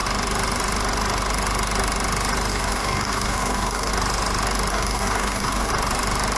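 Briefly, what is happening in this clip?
Film projector running steadily, its mechanism whirring with a low hum underneath, unchanging throughout.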